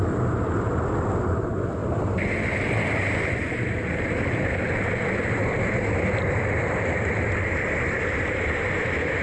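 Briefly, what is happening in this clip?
Steady rushing water.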